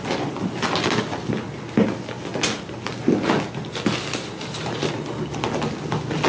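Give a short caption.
Ragdoll kittens scrambling over an upholstered sofa: their claws scratch and catch on the fabric, with scattered soft thumps and rustles, over a faint, steady low hum.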